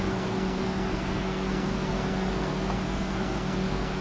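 Steady low mechanical hum with a couple of faint steady tones, the drone of running room machinery such as a fan.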